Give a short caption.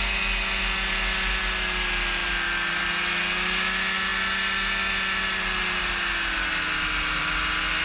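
Rotax engine and propeller of a powered parachute running steadily in flight, with the pitch dipping slightly a few times.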